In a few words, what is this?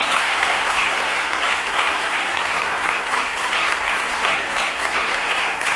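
audience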